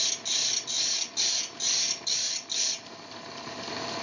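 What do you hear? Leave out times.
Belt-driven abrasive grinding wheel sharpening a sawmill band saw blade tooth by tooth.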